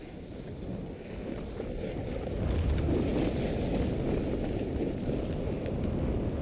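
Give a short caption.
Wind rushing over the microphone of a camera skiing downhill, with the hiss of skis on snow swelling and fading through the turns.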